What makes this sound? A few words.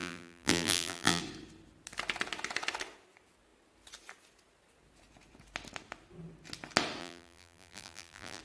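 candy wrapper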